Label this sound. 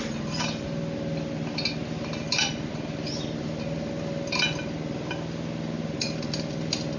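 angle grinder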